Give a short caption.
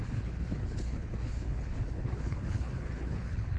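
Off-road farm vehicle engine running steadily as it drives up a snowy track, with heavy wind buffeting on the microphone.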